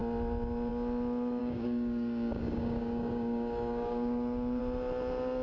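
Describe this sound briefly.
Kawasaki Ninja sport bike engine heard from on board at speed.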